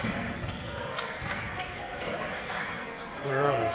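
Basketball being dribbled on a hardwood gym floor, faint knocks over a steady low murmur of players' voices and a small crowd in the gym.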